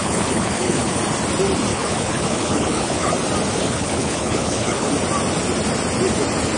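Steady rushing of a waterfall and of water running over the rocks below it.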